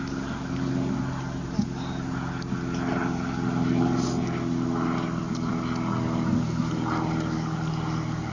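A steady low drone or hum with a faint background haze and faint, indistinct voices.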